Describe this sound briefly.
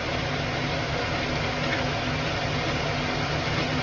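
Gulgule batter, sweet wheat-flour fritters, deep-frying in hot oil in a kadhai, a steady sizzle. A faint low hum runs underneath.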